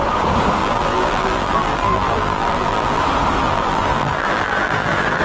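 Steady rushing, churning water with the echoing background chatter of a crowd in an indoor water park hall. The sound grows brighter near the end.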